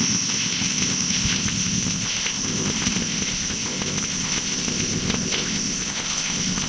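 Steady high-pitched drone of night insects, with a wood campfire crackling in small scattered pops beneath it.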